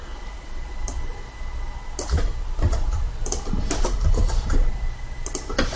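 Computer keyboard keystrokes clicking in irregular short runs as code is typed and edited.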